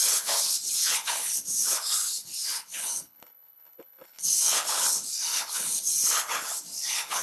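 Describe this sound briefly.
Jimu Meebot 2.0 robot's servo motors buzzing in quick rasping strokes as it walks under app control.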